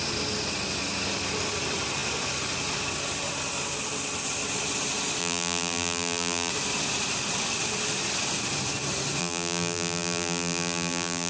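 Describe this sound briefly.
Small cotton-ginning machine running steadily, separating lint from seed: a constant loud mechanical noise with a steady high whine and hiss.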